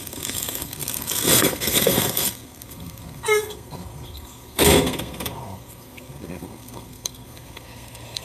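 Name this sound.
garbage bin lid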